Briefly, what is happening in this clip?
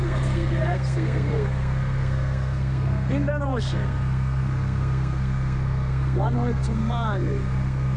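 Engine of a small local passenger ferry running under way, a loud, steady low drone with an even hum.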